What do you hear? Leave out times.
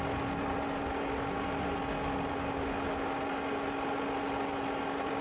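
Chicken pieces frying in hot oil in a steel pan: a steady sizzle over a constant hum from the induction cooktop.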